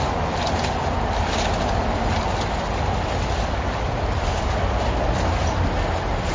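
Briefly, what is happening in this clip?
Steady rushing of a shallow, stony mountain river flowing over rocks, heard from the riverbank beside a swing bridge.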